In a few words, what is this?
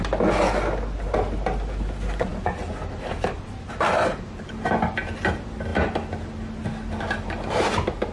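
paper handling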